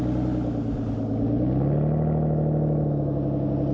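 Aston Martin DBS V12 exhaust running at a steady raised engine speed. It comes in abruptly, its pitch climbs slightly about one and a half seconds in, then holds steady.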